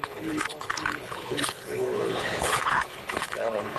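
Indistinct voices talking, with scattered clicks and knocks and a louder knock about three seconds in.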